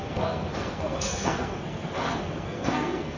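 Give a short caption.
Indistinct voices of several people talking, with scattered thuds of bare feet stepping and stamping on a hard floor.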